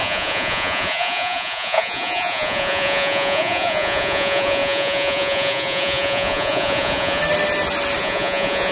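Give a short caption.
Electric angle grinder grinding the corners of a steel-plate bucket.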